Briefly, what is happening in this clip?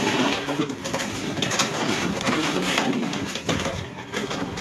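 Garbage truck's compactor crushing metal-framed chairs with wooden seats in the hopper: continuous cracking, creaking and snapping of bending metal and breaking wood, over a steady low hum.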